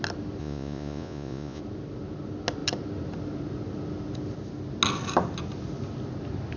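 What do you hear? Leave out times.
A few sparse clicks from a laptop in use.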